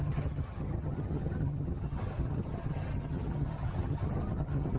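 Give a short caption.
Wind rushing over the microphone of a rider in a circling Astro Orbitor rocket, a steady low rumble.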